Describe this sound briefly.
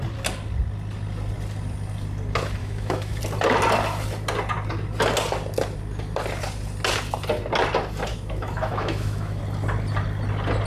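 New Holland mini excavator's diesel engine running steadily, with irregular bursts of cracking, scraping and clattering as the bucket tears into the beaver dam's sticks and mud.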